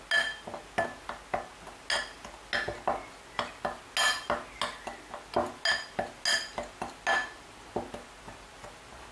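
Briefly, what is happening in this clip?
Metal spoon clinking and scraping against a glass bowl while stirring dry spice powder.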